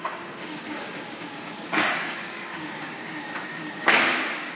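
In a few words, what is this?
battery changer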